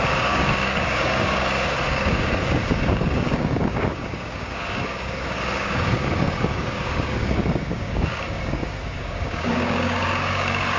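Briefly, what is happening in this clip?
John Deere 300 tractor's three-cylinder diesel engine running.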